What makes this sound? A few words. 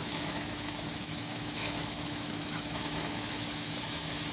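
grill sizzle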